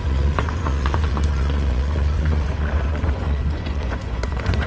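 A vehicle engine running with a steady low rumble, with scattered light clicks and knocks over it.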